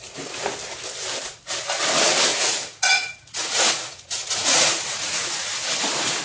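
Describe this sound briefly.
Plastic protective wrapping crinkling and rustling as it is pulled off a cookware pot.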